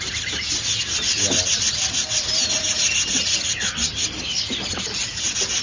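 Ashy drongo nestlings begging: a constant high, raspy, hissing chatter with a few clearer chirps mixed in.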